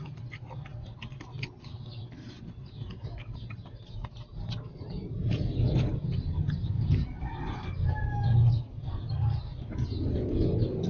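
Close eating sounds, chewing and lip smacks, from eating rice and chicken by hand. A domestic cat meows for food in the second half, with short pitched calls about seven and a half seconds in.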